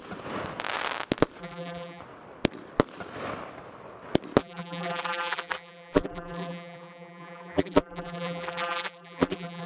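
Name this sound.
fireworks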